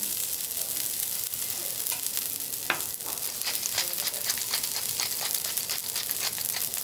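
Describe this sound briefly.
Fried rice sizzling on a hot steel teppanyaki griddle, with scattered sharp clicks and scrapes of metal spatulas on the steel.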